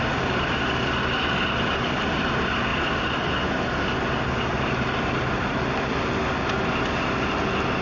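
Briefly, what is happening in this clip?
Steady, even drone of ship engines on the water: a constant low hum with fainter steady whines above it.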